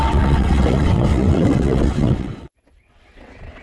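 New Holland T7 tractor's diesel engine running steadily as the tractor drives by pulling a field cultivator. The sound cuts off abruptly about two and a half seconds in, leaving near silence.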